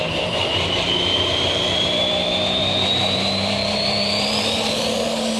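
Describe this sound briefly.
Turbocharged John Deere super stock diesel pulling tractor running hard under load while pulling the sled.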